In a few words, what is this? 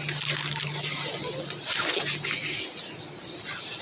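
crinkling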